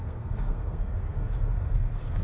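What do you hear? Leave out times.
Cabin noise of a 2018 Hyundai Azera on the move with its panoramic sunroof open.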